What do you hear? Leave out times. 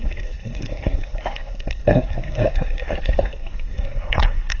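Water sloshing and gurgling around an action camera held underwater.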